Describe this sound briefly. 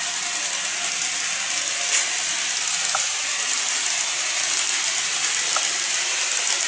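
An N-scale KATO model of a JR Kyushu 415 series electric train running on layout track: a steady high-pitched hiss and rattle of the wheels on the rails and the running motor.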